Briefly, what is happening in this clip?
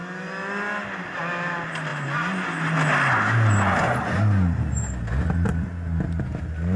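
Ford Fiesta rally car's engine accelerating hard through the gears, its pitch climbing and dropping back at each upshift and growing louder as it approaches.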